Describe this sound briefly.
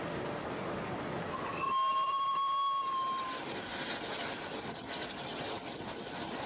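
A steam locomotive running along the line, with steady running noise and rail clatter.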